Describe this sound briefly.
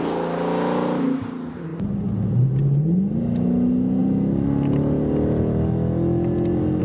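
Dodge Challenger 5.7L HEMI V8 through a CORSA 2.5" cat-back exhaust at its Sport sound level, accelerating hard several times, the exhaust note rising and dropping back at each upshift.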